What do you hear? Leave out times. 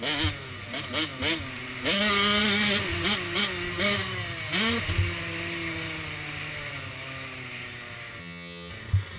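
KTM SX 105 two-stroke motocross bike ridden hard, its engine revving up and down again and again as the throttle opens and closes, heard from the rider's helmet camera. A few sharp knocks from the bike hitting bumps come through.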